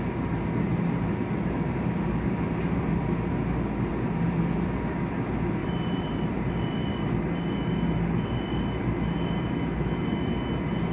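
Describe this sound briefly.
Steady machinery hum with a pulsing low drone and a steady high whine.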